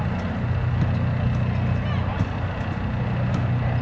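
A steady low mechanical hum, like an engine or generator running, with faint distant voices of players calling across the field.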